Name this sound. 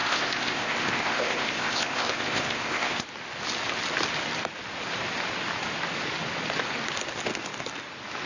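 ambient noise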